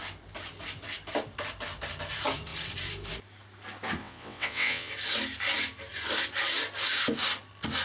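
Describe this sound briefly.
Hand work on a pine shoe rack: a ratchet wrench clicking as it turns.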